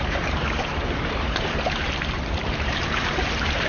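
Wind noise on the microphone over small waves lapping and splashing against the shoreline rocks, with scattered little water slaps.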